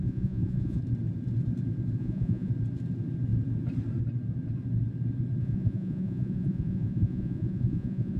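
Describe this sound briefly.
Steady cabin noise of a Boeing 767-400ER in flight, heard from a window seat over the wing: a deep, even rumble of engines and airflow with a faint, steady high whine.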